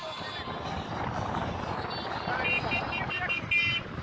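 Motorcycles riding along a road at speed, engines and wind noise on the microphone, with voices mixed in. Near the end comes a quick run of short, high beeps.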